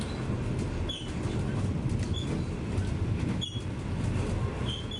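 Passenger train rolling along the line, heard from inside a carriage: a steady rumble of wheels on track, with brief high squeaks recurring about every second.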